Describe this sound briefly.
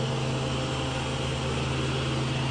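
Vector VecLoader vacuum loader's engine and belt-driven blower running steadily at a constant speed, with a deep steady hum.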